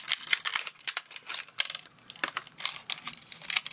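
Plastic toy packaging crinkling and crackling in the hands as it is pulled and torn open, a dense run of sharp crackles with short quieter gaps.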